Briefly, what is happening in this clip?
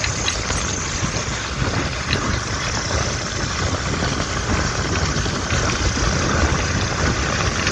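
Steady running noise of a vehicle driving on a wet road, heard from inside the moving vehicle: engine hum mixed with the hiss of tyres on wet tarmac.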